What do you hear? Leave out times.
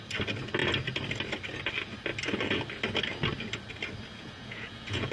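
Underwater, crabs' legs and claws clicking and scraping on the wire mesh of a crab trap and on the camera housing.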